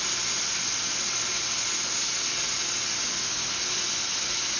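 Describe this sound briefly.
Oxy-acetylene cutting torch on a Victor track cutter giving a loud, steady hiss as its oxygen jet cuts through quarter-inch steel plate.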